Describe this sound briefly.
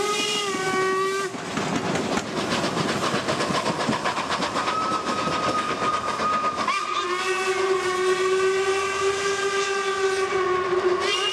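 Steam locomotive 464.202 whistling three long blasts as it works away under heavy steam, with a run of steady exhaust chuffs between the first two blasts.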